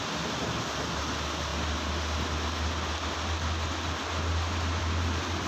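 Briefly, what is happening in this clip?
Heavy rain pouring steadily onto a wet paved road. Under it.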